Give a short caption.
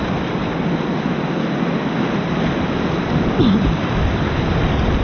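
Whitewater rapids rushing loudly around a kayak, with water splashing over the bow, and wind buffeting the microphone in uneven gusts.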